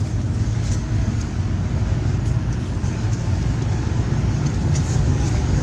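Steady outdoor background noise: an even low rumble under a hiss, with no distinct event standing out.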